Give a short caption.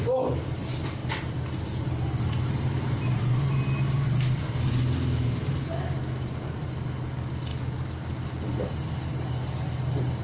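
A steady low mechanical hum.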